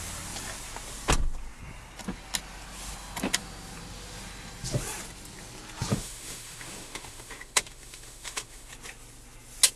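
Someone getting into a car's driver's seat: a heavy thump about a second in, then a string of light clicks and knocks from handling things in the cabin, over a steady low hum.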